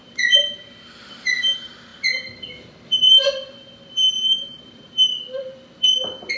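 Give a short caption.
Drum kit played in a free solo improvisation, worked close over the snare.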